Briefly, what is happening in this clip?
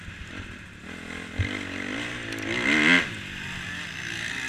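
Suzuki RM-Z250 four-stroke single-cylinder motocross engine revving up and down as the throttle is worked around the track. There are about four louder surges of acceleration, heard close up from the rider's helmet.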